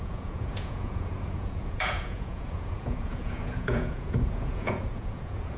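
Sharp metal-on-metal clicks and knocks, five or six separate ones, as a steel rotary table is handled and lifted off a milling machine. The loudest come about two and a half and just over three and a half seconds in.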